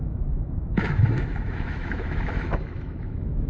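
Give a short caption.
Steady wind rumble on the microphone.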